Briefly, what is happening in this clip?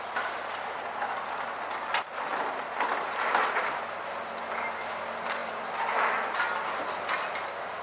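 High-reach demolition excavator running, its crushing jaw biting and scraping through concrete and metal of the building.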